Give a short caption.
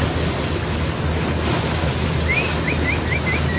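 Boat engine running steadily under the rush of water and wind buffeting the microphone.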